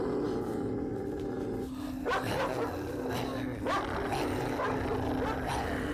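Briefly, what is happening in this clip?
Dogs barking and snarling in several harsh outbreaks over a steady low hum.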